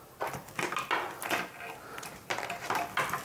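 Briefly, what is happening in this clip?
Handling noise: rustling and irregular light clicks as bundled 3D-printer wires in plastic spiral cable wrap are moved and pulled across a wooden table.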